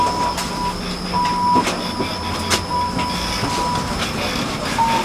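Tram running on its rails, with a thin, high squeal from the wheels that comes and goes in stretches of uneven length, over a steady rumble with a few sharp clicks.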